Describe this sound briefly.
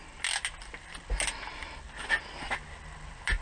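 Socket ratchet clicking, with irregular sharp metallic clicks and knocks of hand tools.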